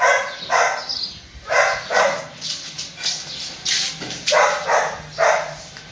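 A dog barking repeatedly, a run of short sharp barks, several coming in quick pairs.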